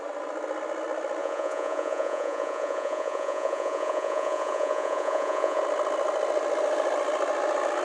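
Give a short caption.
JCB backhoe loader's diesel engine running as the machine drives forward and pushes soil with its front loader bucket.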